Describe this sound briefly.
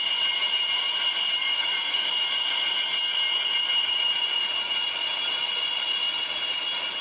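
Metal lathe boring the inside of a steel sleeve: the boring tool cuts steadily with a high-pitched squeal of several steady tones over the hiss of cutting. This is a rough pass, and the bore is to be finished later.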